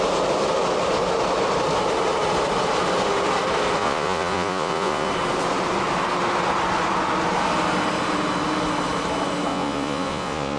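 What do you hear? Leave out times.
Interior running noise of a low-floor electric tram rolling along its rails: a steady rumble and hiss.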